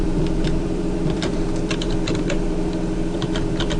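Computer keyboard typing: a dozen or so irregular keystrokes as a file name is typed, over a steady low hum.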